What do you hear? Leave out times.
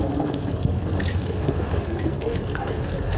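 Tap water running into a washbasin and splashing over hands as soap is rinsed off them, with small irregular splashes.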